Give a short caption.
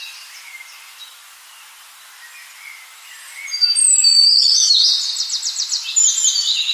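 Forest birdsong.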